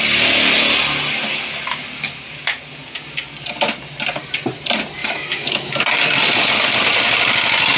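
Chinese-made GX160-type single-cylinder engine, air filter not yet fitted, being pull-started by its recoil rope. After a short burst and some scattered clicks and knocks, it catches about six seconds in and runs steadily: the rebuilt engine that had been hard to start now starting.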